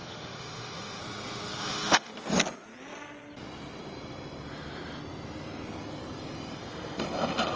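Scratch-built twin-propeller RC model airplane flying, its motors and propellers a steady distant drone, with a sharp click about two seconds in. Near the end a louder, rough noise comes in as the model touches down and rolls on the asphalt.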